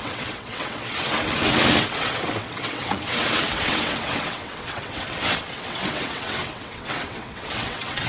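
Irregular rustling and scuffing in uneven swells from a newly unboxed memory foam mattress and its wrapping being handled.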